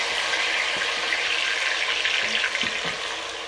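Diced tomatoes sizzling in hot palm oil with onions in a steel pot: a steady frying hiss that eases slightly near the end. A wooden spoon knocks lightly against the pot a few times.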